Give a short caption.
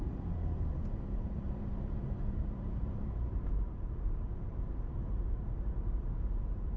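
Mercedes-Benz C220 CDI driving along, a steady low rumble of road and running noise.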